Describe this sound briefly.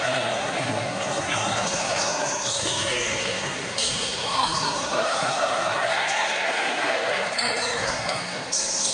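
A basketball being dribbled and bounced on an indoor court during a game, with players' voices calling out, all echoing in a large sports hall.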